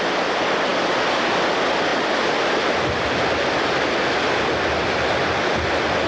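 Whitewater of a big Deschutes River rapid rushing steadily. A low rumble joins about two and a half seconds in.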